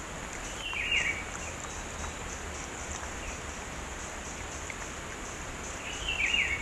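A wild bird calls twice, about five seconds apart, each call a quick run of short falling notes, over steady outdoor background hiss and a low rumble.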